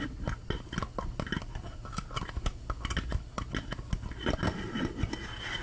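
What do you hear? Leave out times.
Fingernails tapping and scratching on a small black container held right up to a condenser microphone: dense, irregular clicks mixed with soft scrapes, as ASMR trigger sounds.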